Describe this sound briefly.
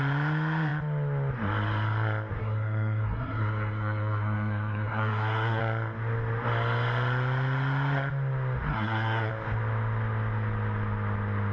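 Ford Fiesta ST180's turbocharged 1.6-litre four-cylinder heard at the tailpipes through a decat and Milltek non-resonated stainless exhaust while driving.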